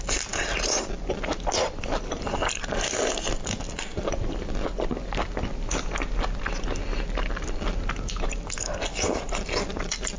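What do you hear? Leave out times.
Whole shrimp being bitten and chewed close to the microphone, the shells crunching and crackling in a steady stream of sharp clicks.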